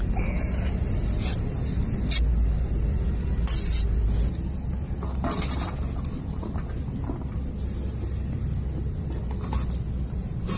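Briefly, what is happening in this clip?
Scattered short clinks and scrapes of a steel ladle and steel cookware.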